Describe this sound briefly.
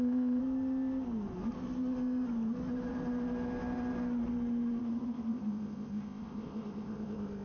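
Yamaha R6 sport bike's inline-four engine running at steady high revs, heard from the rider's seat as a loud, even drone.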